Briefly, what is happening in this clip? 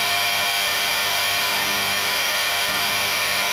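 Hermetic refrigerant compressor's electric motor running dry with its oil drained, giving a loud, steady electric buzz as it overheats and smokes toward burnout.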